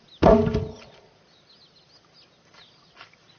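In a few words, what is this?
wood thud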